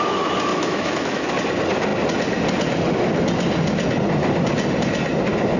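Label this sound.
train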